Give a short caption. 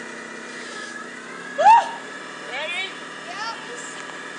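A forklift engine idling steadily. Several short rising vocal cries cut in over it.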